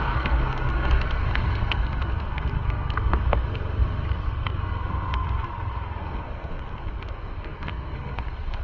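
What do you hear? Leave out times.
Motorcycle riding on a rain-wet road.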